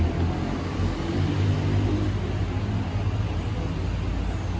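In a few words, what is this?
engine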